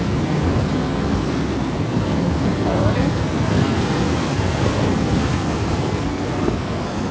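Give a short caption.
Ocean surf breaking and churning against a rocky shore.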